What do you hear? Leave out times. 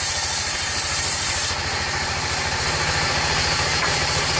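Sawmill band saw running under power, its blade cutting through timber with a loud, steady hiss over the hum of the drive.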